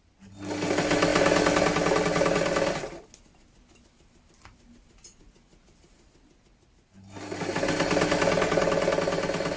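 Vintage electric sewing machine stitching in two runs of about three seconds each, its motor humming under a fast, even needle chatter, with a pause of about four seconds between runs.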